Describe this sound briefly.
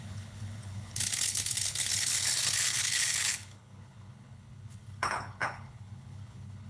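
Dry tapioca pearls poured from a bowl into a pot of boiling water.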